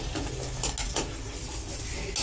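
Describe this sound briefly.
Metal spoon stirring curdled milk in a steel pot, clinking against the pot.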